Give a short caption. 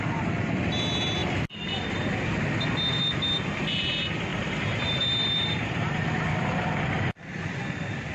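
Outdoor roadside ambience.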